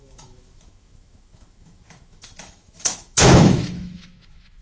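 A .30-06 rifle fires one shot about three and a half seconds in: a very loud, sharp report whose echo dies away over about a second. A short sharp click comes a moment before it.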